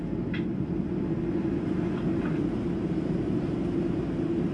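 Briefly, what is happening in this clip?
Steady cabin noise inside a Boeing 737-700 in flight, heard from a window seat over the wing: a low, even drone from its CFM56-7B jet engines and the airflow.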